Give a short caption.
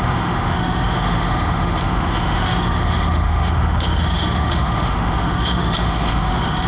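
Steady low hum of an idling engine, with small scattered light clicks as a brass air-hose fitting is handled and threaded onto the hubcap tee valve of a tire self-inflation system.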